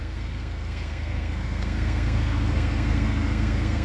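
Turbocharged four-cylinder engine of a 2017 Buick Envision idling: a steady low hum that grows slightly louder about halfway through.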